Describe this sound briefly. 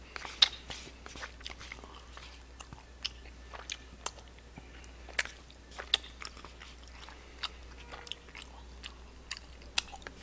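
Close-miked chewing of chewy tteokbokki rice cakes, with wet mouth smacks and clicks at irregular intervals.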